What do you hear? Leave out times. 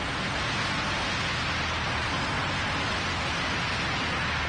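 Side-by-side utility vehicle's engine running under way, its pitch rising and falling with the throttle, over a steady hiss.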